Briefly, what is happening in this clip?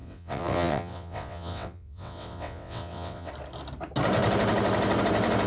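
Electric sewing machine stitching a dart through fleece.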